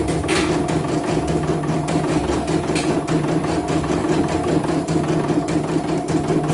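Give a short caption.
CNY household embroidery machine stitching a design into hooped fabric, its needle mechanism running at a steady, rapid pace.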